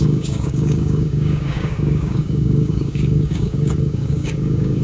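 Tabby cat purring: a steady, pulsing low rumble. A faint click sounds just after the start.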